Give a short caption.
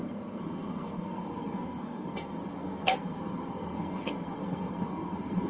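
Crawler excavator's diesel engine running steadily.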